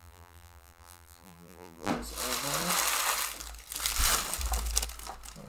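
Trading cards and their wrappers rustling and crinkling as they are handled on a table, in two louder stretches of scraping, crinkly noise.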